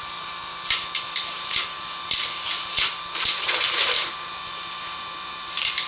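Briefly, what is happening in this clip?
Sewer inspection camera and its push cable being worked through an old cast iron drain line: irregular clicks and knocks, with three spells of scraping, over a steady high hum.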